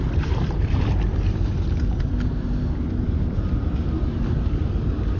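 Wind buffeting the microphone with a steady low rumble, over water lapping around a small boat, with a few faint knocks.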